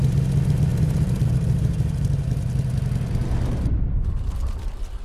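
Motorcycle engine running steadily at a fast idle; about four seconds in the sharper upper part of the sound falls away and it dies down to a low rumble.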